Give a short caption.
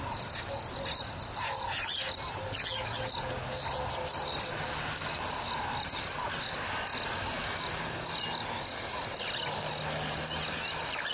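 Insects chirring in a steady run of rapid high pulses, with scattered short chirps and calls of other wildlife over it.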